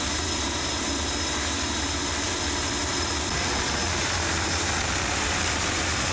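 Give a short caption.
TS-20B aircraft turbostarter, a small gas turbine running on propane, being started: after a few clicks its starter spins it up with a steadily rising whine.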